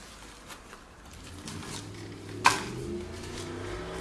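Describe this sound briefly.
Playing cards being shuffled and slapped down on a wooden tabletop.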